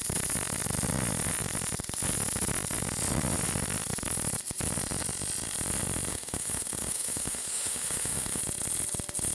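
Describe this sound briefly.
MAG (gas-metal arc) welding arc burning on a steel pipe joint: a steady hiss with many sharp crackles of spatter.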